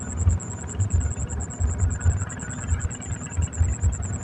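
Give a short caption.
Low, irregular buffeting rumble on the microphone in the open air by the lake.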